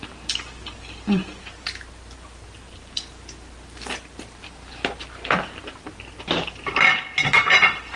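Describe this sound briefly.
Eating sounds from a king crab seafood boil: chewing.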